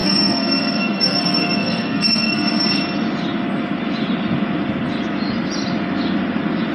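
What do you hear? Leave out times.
Class 175 diesel multiple unit running steadily while it stands at the station platform.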